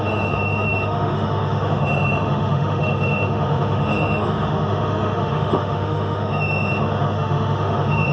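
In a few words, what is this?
multimeter beeper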